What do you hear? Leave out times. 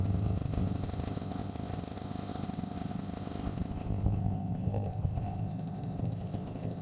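ATV engine idling steadily close by, with a few brief knocks.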